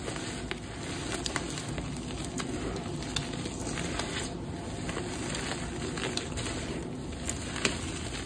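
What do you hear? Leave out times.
Dry, dusty black reformed gym chalk chunks being crumbled and crushed by hand: a steady crunchy crackle with many small sharp snaps as the pieces break.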